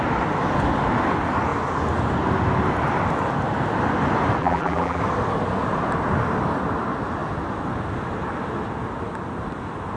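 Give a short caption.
Road traffic passing close by: steady tyre and engine noise.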